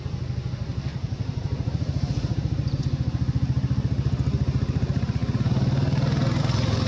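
A small motorbike-type engine runs steadily with a rapid low pulsing, growing louder about five and a half seconds in.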